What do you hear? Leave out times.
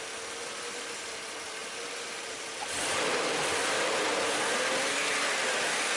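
Mercedes-Benz straight-six petrol engine idling steadily.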